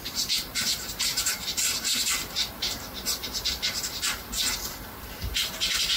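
Felt-tip pen scratching faintly on paper in quick, short hatching strokes. The strokes come in a rapid run for several seconds, pause briefly, then another flurry comes near the end.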